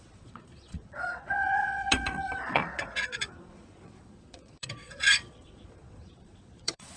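A rooster crows once about a second in, a drawn-out call held for over a second before breaking off. Sharp metallic clinks come around it, the loudest a short one about five seconds in. Near the end a steady sizzling hiss starts: shredded potatoes frying in oil in a wok.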